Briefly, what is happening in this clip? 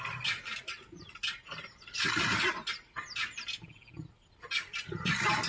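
A leopard fighting crested porcupines.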